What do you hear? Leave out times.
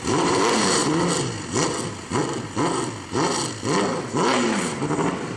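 Formula 3000 race car's V8 engine, fitted with a new exhaust system, revving in quick blips.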